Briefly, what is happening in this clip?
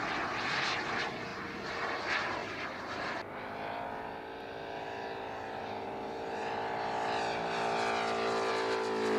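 Propeller engine of a large radio-controlled Focke-Wulf Fw 190 model in flight.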